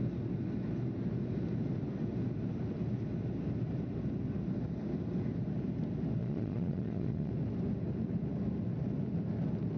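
Steady low rumble inside the cabin of a Boeing 737-800 climbing after takeoff: its CFM56 turbofan engines and the rush of air over the fuselage, heard from a window seat over the wing.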